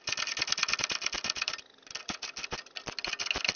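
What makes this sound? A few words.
power driver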